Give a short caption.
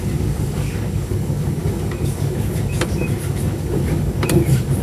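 Night Riviera sleeper train running, a steady low rumble as heard inside the carriage, with occasional faint clicks and rattles.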